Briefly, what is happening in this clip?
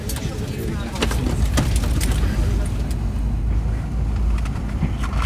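Airliner cabin at arrival: a steady engine hum and cabin rumble.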